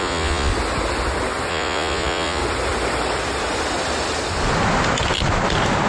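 Shallow trout stream flowing steadily over rocks, with a few short sharp knocks or splashes near the end.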